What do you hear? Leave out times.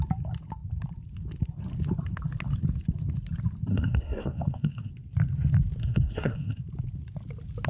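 Seawater rumbling and gurgling against a phone's microphone held underwater, muffled.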